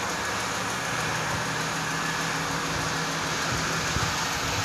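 A steady mechanical drone with a low hum, like an engine idling, unchanging throughout.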